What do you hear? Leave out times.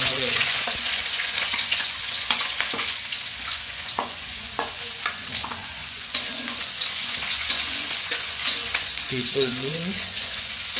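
Chopped shallots and garlic frying in hot oil in an aluminium wok.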